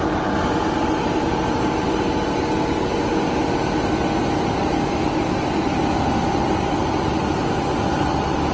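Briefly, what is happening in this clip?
Forestry mulcher running steadily, with a dense engine noise and a constant whine on top.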